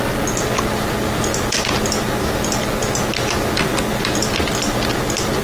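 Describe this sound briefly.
Irregular clicks of computer keyboard keys and mouse buttons, used as Blender shortcuts and selections during 3D modelling.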